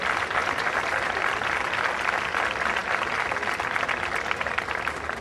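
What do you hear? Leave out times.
Audience applauding at the curtain call, with scattered shouts and cheers over the clapping.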